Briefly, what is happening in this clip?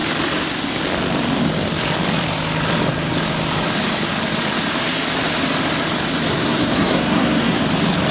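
Pressure washer's engine running steadily, with the hiss of high-pressure water spraying from a 14-inch B.E. Whirlaway surface cleaner onto concrete.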